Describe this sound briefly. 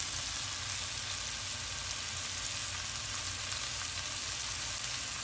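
Chicken thigh frying skin-side down in a nonstick frying pan, sizzling steadily in the fat rendered from its own skin, which has turned crisp. A low steady hum runs underneath.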